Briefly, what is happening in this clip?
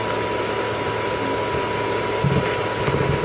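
Steady background hum and hiss with a faint steady high tone.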